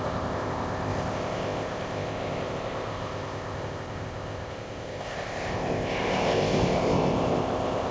Qianzhouzi, Tamsui Dist., 新北市 - Sound of the waves
On the beach, Sound of the waves
Zoom H2n MS+XY
New Taipei City, Tamsui District, 4 January